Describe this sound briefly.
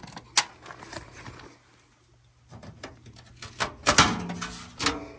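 Cordless drill-driver running in short bursts.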